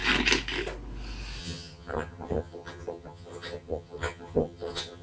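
Cap of a plastic soda bottle twisted open with a crackle and a short hiss of escaping gas, then a person drinking from the bottle with a series of soft gulps and swallows.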